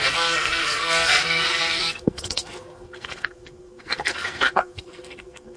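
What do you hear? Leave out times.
Handheld electric nail drill with a sanding band bit running against a fingernail, its whine wavering up and down in pitch.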